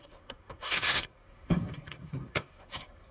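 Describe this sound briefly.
Screwdriver turning the mounting screws of a liquid-cooler pump block and the block being handled. Two short scrapes.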